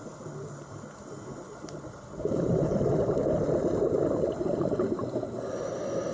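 Underwater ambience with a burst of bubbling and gurgling starting about a third of the way in and lasting about four and a half seconds, then cutting off, over a steady low hiss.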